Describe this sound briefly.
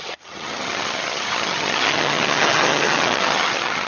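Ocean surf.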